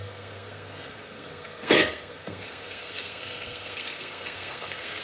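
A knock about one and a half seconds in, then a kitchen tap running steadily into the sink.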